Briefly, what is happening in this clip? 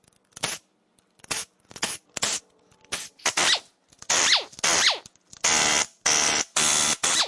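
Power tools backing out the Torx bolts of an engine bedplate in repeated bursts.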